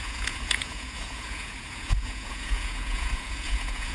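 Rushing water and wind as a water ski skims the lake surface at towing speed, with heavy wind buffeting on the microphone and a sharp thump about two seconds in.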